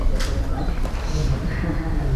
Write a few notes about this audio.
gardens sonority, wooden floor, steps, murmur